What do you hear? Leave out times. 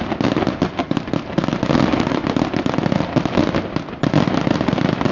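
Fireworks display: a rapid barrage of aerial shells bursting, the bangs overlapping with hardly a gap.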